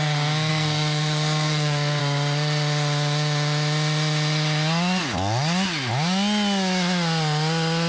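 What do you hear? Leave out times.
Gas chainsaw running at high revs, bucking a felled oak trunk into rounds. Its pitch holds steady and dips and recovers several times.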